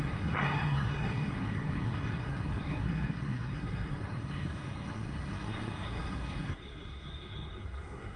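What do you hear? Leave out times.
Street traffic running steadily, with short car-horn toots.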